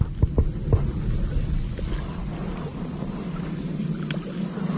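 A few quick knocks and bumps of handling in the first second, then the steady rush of water from a small rapid in a forest stream, with a faint high drone over it.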